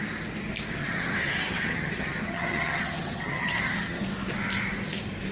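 Crows cawing over and over, about one harsh caw a second, with sharp clicks of chewing and a steady low hum underneath.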